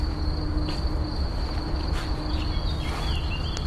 path of seasons, Piramida, Maribor - morning tuning
early solstice morning ambience with crickets, fly, distant traffic, birds, dew on high grass ...